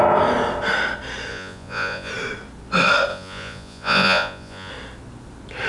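A boy's heavy, gasping breaths, short sharp intakes and outbreaths about once a second, the two loudest about three and four seconds in.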